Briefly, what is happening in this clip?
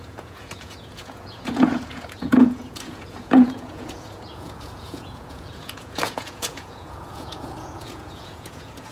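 Hand-washing a car wheel and tyre with a wet sponge and plastic bucket.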